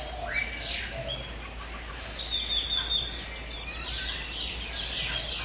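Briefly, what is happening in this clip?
Forest ambience: many birds chirping and calling at once in a dense chorus.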